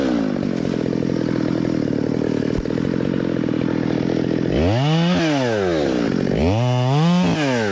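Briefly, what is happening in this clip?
Small one-handed top-handle two-stroke chainsaw revving over and over, each rev climbing and dropping again, some held briefly at full throttle as it cuts into a cottonwood limb.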